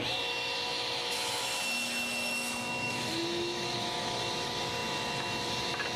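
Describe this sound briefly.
Table saw running at steady speed, the motor and spinning blade giving a steady whine with several fixed tones over a noisy hiss.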